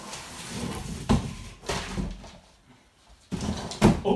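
Cardboard rustling and scraping as a bicycle wheel with its tyre is pulled out of a tall shipping box, with several dull knocks and thuds. The loudest knock comes about a second in, and more follow near the end.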